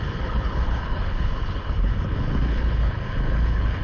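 Low, steady rumble of a motor vehicle moving slowly along a street, with a faint background of street noise.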